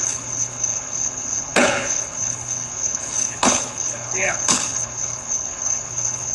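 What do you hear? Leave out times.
An axe chopping into a fallen tree limb.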